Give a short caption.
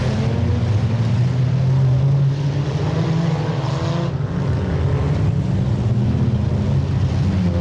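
Engines of several enduro race cars running hard together around a dirt track. Their overlapping pitches rise and fall as they accelerate and pass.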